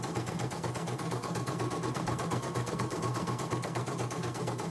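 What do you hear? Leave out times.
CNY portable computerised embroidery machine stitching a test design, the needle running a fast, even string of stitches without stopping.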